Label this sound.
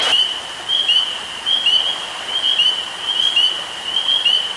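frogs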